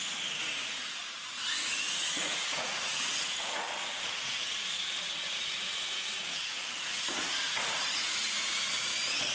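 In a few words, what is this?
RC car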